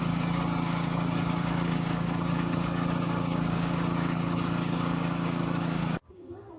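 Floating fish-feed pellet extruder machine running steadily and loudly, with a constant low hum. It cuts off suddenly about five and a half seconds in.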